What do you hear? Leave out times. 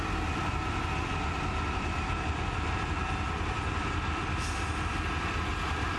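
Engine of a road construction machine running steadily, with a high steady whine over a low rumble.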